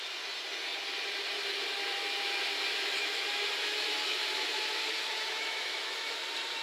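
JR Freight EF210 electric locomotive moving slowly through the yard: its inverter-driven traction motors whine in several steady tones over the rolling noise of wheels on rail. The sound grows a little louder over the first few seconds.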